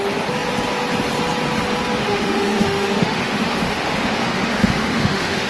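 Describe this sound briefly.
Miniature railway train running along the track: a steady rush of wind and wheel-on-rail noise.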